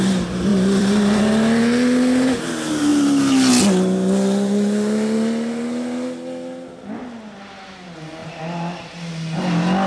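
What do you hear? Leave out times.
Rally car engines at full throttle on a night special stage. One car's revs climb and drop through the gears.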